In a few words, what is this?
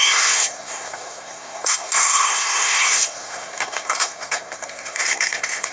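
drill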